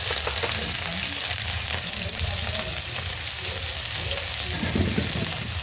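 Chopped garlic and green chillies sizzling in hot oil in a kadhai: a steady hiss with many small pops and crackles.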